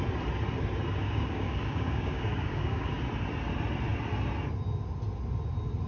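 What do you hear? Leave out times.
Steady low rumble of a glassblowing studio's gas-fired glory hole and furnace burners.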